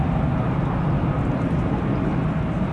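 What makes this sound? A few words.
jet airliner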